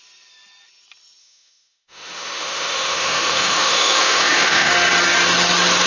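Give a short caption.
An angle grinder with a cutting disc cuts through the steel of a Classic Mini door frame, its whine wavering as the disc bites.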